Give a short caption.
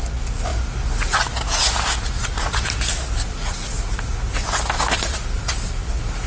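Book pages being handled and turned, with irregular paper rustles and swishes, over a steady low hum.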